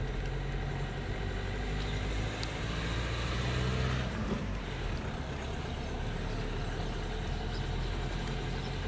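Car engine running and tyres on the road, heard from inside the cabin while driving; the engine note changes about halfway through.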